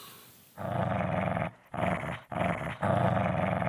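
A low, dog-like animal growl, in four stretches of under a second each, starting about a second in.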